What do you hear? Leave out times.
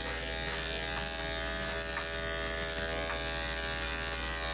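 Electric dog grooming clipper running steadily as it shaves a dog's curly coat short, a constant buzzing hum.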